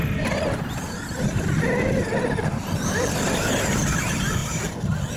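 Radio-controlled solid-axle monster truck driven hard on loose dirt: a whining drivetrain with its big tyres spinning and spraying dirt.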